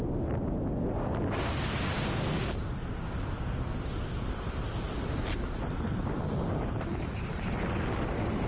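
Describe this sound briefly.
Wind buffeting the microphone while descending under an open parachute canopy.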